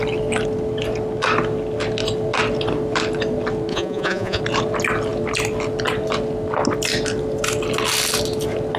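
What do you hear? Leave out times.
Chewing and crunching of crisp butter masala dosa: irregular bites and crunches with a louder cluster now and then, over a faint steady hum.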